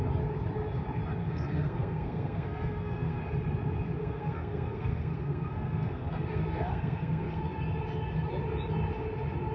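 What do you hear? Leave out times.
Dubai Metro train running at speed, heard from inside the carriage: a steady rumble from the wheels on the track with a constant whine of several held tones from the drive.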